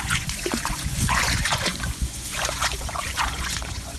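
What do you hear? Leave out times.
Shallow muddy paddy water splashing and sloshing as hands grope through it among grass stems, feeling for fish.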